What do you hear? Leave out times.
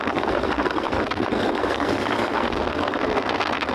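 Steady wind and engine noise from a motorcycle being ridden through traffic, with wind buffeting the microphone.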